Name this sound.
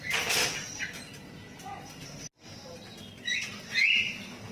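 lovebird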